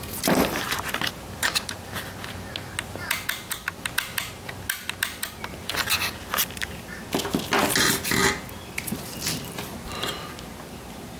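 Plastic clicks and taps from a wiring-harness plug and a mass airflow sensor's plastic housing being handled: a louder knock about half a second in, then a quick run of sharp clicks and another cluster a few seconds later.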